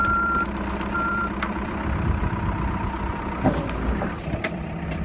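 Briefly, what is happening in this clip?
Backhoe's diesel engine running.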